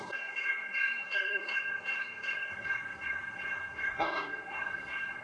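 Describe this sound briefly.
Diesel freight locomotive horns, including a Pacific National 81 class, sounding about five short multi-note blasts in separate shots.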